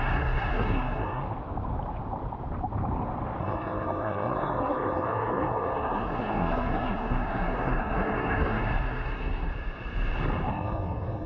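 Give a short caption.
Wind rumbling on the microphone over surf.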